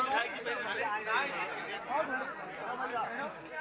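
Indistinct chatter of several men's voices talking over one another in a crowd.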